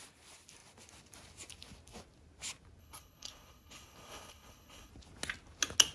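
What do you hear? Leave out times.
Paper towels rustling and crinkling as a Shih Tzu puppy chews and paws at them. The sound is soft, scattered crackling.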